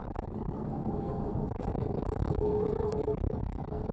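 Interior of a moving TransJakarta city bus: steady engine and road rumble. A thin steady whine joins in for about two seconds in the middle, and there is a short click a little after three seconds in.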